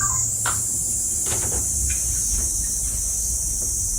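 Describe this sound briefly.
Steady high-pitched insect chorus.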